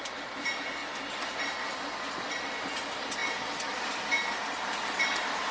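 Norfolk Southern diesel freight train approaching, its locomotives and wheels on the rails growing slowly louder, with scattered sharp clicks and short squeaks.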